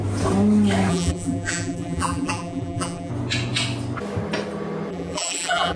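Cookware clattering: scattered light clicks and taps, then a loud clatter of a pot and its lid near the end. A short hummed voice sounds about half a second in.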